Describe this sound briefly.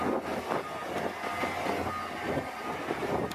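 Komatsu D53P crawler bulldozer at work: its diesel engine running under irregular clanking of the steel tracks, with short, repeated squeaks.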